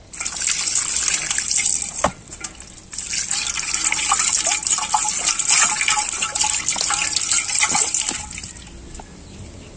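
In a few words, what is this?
water pouring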